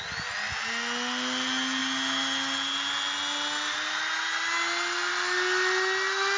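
Electric die grinder serving as a CNC router's spindle, switched on and running, its motor whine climbing slowly and steadily in pitch as it spins up.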